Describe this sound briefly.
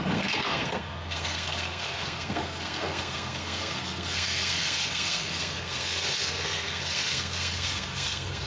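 Street cats growling and hissing at each other in a standoff.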